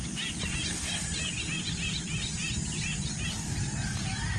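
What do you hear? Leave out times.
Small birds chirping: many short, quick chirps repeating throughout, over a low steady outdoor rumble.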